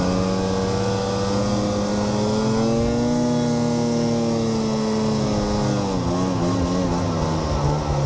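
Snowmobile engine running steadily under way across snow. Its pitch rises a little about two and a half seconds in, holds, then drops back about six and a half seconds in.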